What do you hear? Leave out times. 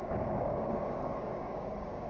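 Traffic crossing the bridge overhead.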